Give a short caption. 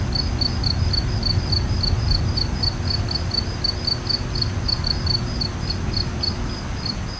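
Crickets chirping steadily in rapid, even pulses.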